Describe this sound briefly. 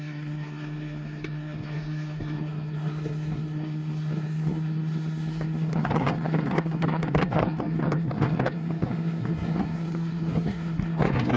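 Small motorboat's engine running steadily under way, with wind buffeting the microphone.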